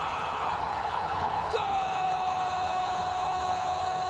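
A football commentator's long drawn-out shout of "gooool" for a goal, held on one note that slowly falls in pitch. It breaks off about a second in, and a second long held cry starts a little before the middle.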